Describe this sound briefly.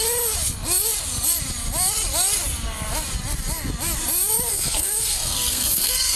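Glow-fuel (nitro) engines of radio-controlled off-road buggies racing, a high buzzing whine that rises and falls over and over as the throttle opens and closes.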